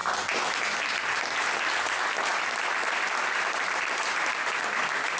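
Audience applauding: many people clapping together, starting suddenly and holding steady.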